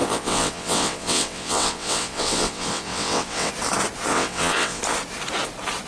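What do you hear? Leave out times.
A knife sawing back and forth through a loaf of soft white bread on a wooden cutting board, its blade scraping the crust in short repeated strokes.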